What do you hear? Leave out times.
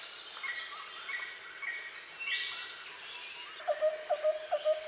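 Several birds calling over a steady high-pitched insect drone.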